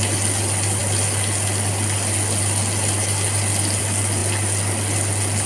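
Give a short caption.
Shrimp skewers sizzling on a hot stovetop grill pan as a steady, even hiss, over a steady low hum.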